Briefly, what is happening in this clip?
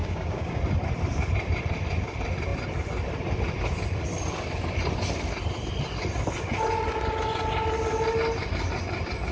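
Horn of an ALCO diesel locomotive, sounded over the steady rumble and clatter of an express train running through without stopping.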